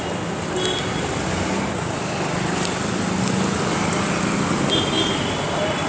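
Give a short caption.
Steady city road traffic, a mix of engines and tyres.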